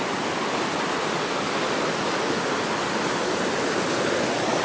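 Whitewater of a mountain creek rushing over rocks and logs: a steady, loud rush of water.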